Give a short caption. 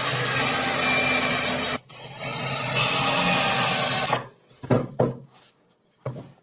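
Cordless drill running as it bores into a plywood square.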